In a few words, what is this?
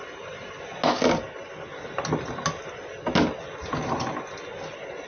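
water tap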